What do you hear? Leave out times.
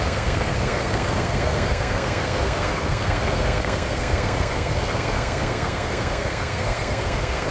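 Wind buffeting the microphone in a steady low rumble, over the continuous wash of surf breaking on a sandy beach.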